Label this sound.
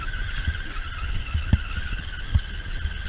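RC car motor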